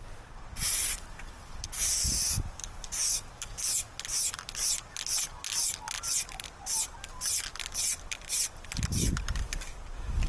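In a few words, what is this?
spray paint can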